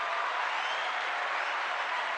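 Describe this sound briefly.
Recorded crowd applause played in over the show: steady, even clapping without speech.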